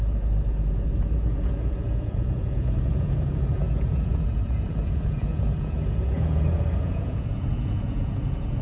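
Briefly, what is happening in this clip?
Jaguar Mk 2's XK straight-six engine and road noise heard from inside the cabin while driving.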